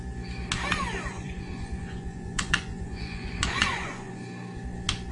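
Small electric gear motors of a toy RC excavator running with a steady hum, with scattered sharp plastic clicks and short whirring glides as the boom and bucket move. Near the end a tune with held notes comes in.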